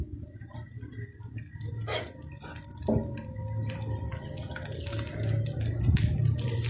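Wooden spatula stirring milk thickened with cornflour and fried onions in a non-stick frying pan: faint liquid sloshing with light taps and scrapes against the pan. A soft hiss grows louder about six seconds in.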